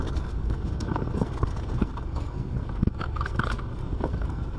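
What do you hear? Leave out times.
Irregular clicks, taps and light scrapes of a screwdriver and a plastic wall outlet being handled and screwed into its wall box, over a steady low background hum.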